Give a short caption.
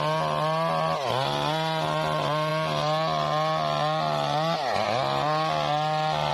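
Stihl MS 381 two-stroke chainsaw cutting through a mahogany log under load.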